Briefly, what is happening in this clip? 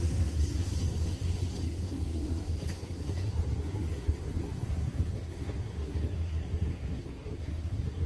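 GE diesel-electric locomotive GEA 4538 passing slowly with a train of coaches.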